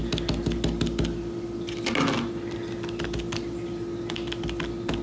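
Cotton swabs dabbing paint onto paper on a wooden table: many light, irregular taps, with one brief louder sound about one and a half seconds in.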